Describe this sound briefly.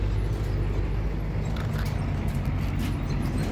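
A bus's diesel engine idling with a steady low hum. Scattered light clicks sound over it.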